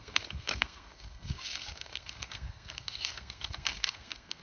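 Sheets of paper rustling and crinkling as they are handled and leafed through, with irregular short crackles.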